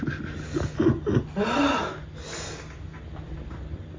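A man breathing hard through the mouth, with about three loud, rushing exhales and a short grunt, from the burn of a super-hot chili chip he has just eaten.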